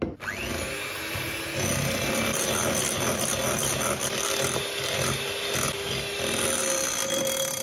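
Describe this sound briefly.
Electric hand mixer running, its beaters whipping milk and whipped-cream powder in a ceramic mixing bowl.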